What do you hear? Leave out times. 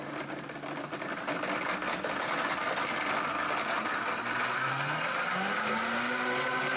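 Countertop blender switched on with a click, its motor chopping dates in a little water.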